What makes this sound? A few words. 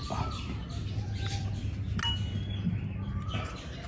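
metal tools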